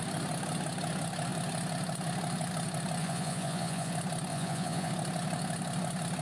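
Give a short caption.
Fairchild PT-19's Ranger six-cylinder inverted inline air-cooled engine idling steadily with its propeller turning, just after being started by hand-propping.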